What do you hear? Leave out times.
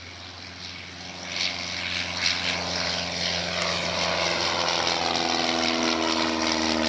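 Cessna 172N Skyhawk II's four-cylinder Lycoming piston engine and propeller as the plane flies past low and climbs away.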